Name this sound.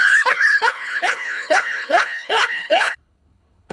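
laughter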